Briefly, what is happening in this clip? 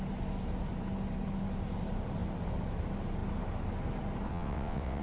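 Jeep Gladiator pickup idling, a steady low hum, with short faint high-pitched chirps from a small bird scattered throughout.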